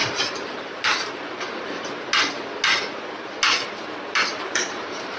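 Metal spoon and fork clinking and scraping against a plate while scooping up rice: about seven sharp, short clinks at uneven intervals.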